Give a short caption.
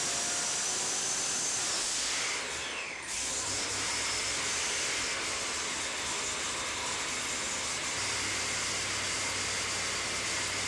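Supercharged small-block V8 on an engine dyno, running loud. Its pitch dips and climbs again.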